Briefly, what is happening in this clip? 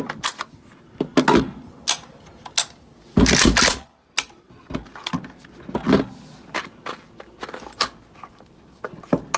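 Handling noise from a Mak 90 AK-pattern rifle and its magazine: a run of sharp metallic clicks and clacks.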